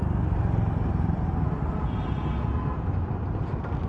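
Hero Splendor motorcycle's small single-cylinder four-stroke engine running steadily while riding, heard with road and wind noise and traffic around it.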